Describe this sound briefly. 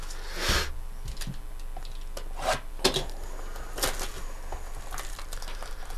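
Plastic shrink wrap being torn and crumpled off a sealed trading-card hobby box by gloved hands: irregular crackling and rustling with a few sharper snaps.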